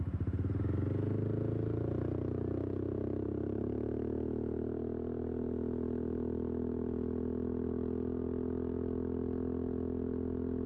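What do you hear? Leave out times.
Yamaha X-MAX 300 scooter's single-cylinder engine through a GP Racing aftermarket exhaust, heard from the rider's seat while riding.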